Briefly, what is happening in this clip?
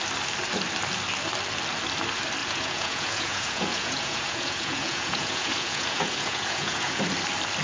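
Shrimp with garlic, shallots and chili frying in a little water in a nonstick wok: a steady sizzle, with occasional soft scrapes of a silicone spatula stirring.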